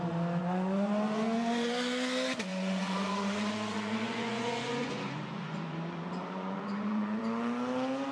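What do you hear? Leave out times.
Ferrari F40's twin-turbo V8 accelerating hard on track.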